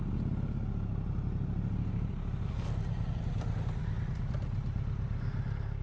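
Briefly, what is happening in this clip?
Kawasaki Z1000SX inline-four motorcycle engine running steadily at low road speed, heard from the rider's seat.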